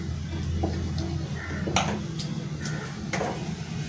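Spatula knocking and scraping against a nonstick frying pan as beaten egg is spread in it: about five separate knocks, the loudest about two seconds in, over a steady low hum.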